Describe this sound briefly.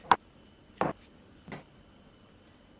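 Jars being set down one at a time on a kitchen counter.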